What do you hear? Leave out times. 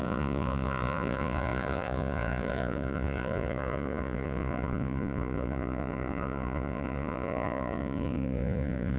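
Loud engine noise from an F-22 Raptor fighter's twin jet engines as it flies past: a steady heavy rumble with a hiss on top.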